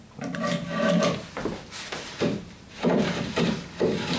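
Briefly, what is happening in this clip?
Wood scraping and rubbing on wood in uneven strokes as a spindle hole in a Windsor chair's arm rail is worked and the spindle fitted.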